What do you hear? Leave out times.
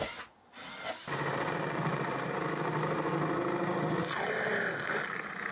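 Power drill boring a hole up through the RV's cabinet ceiling and roof.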